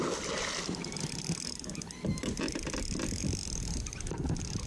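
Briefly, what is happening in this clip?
A hooked bass being fought from a boat: splashing at the water's surface, with scattered clicks and knocks from the spinning rod and reel being handled, over a steady low rumble.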